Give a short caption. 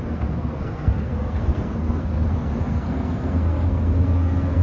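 Heavy diesel truck engine heard from inside the cab while driving. Its pitch steps down and back up several times as the driver works through the gears.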